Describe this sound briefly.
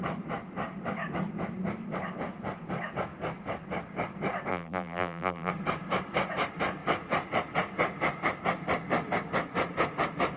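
Steam locomotive working under power, its exhaust beats coming in a quick, even rhythm and growing steadily louder as the train approaches.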